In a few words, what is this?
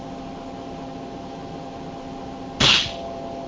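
capacitor discharge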